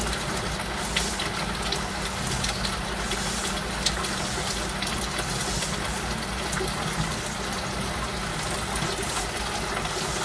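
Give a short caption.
Heavy rain falling steadily, drops striking the window glass as short ticks over a constant hiss, with a low rumble underneath.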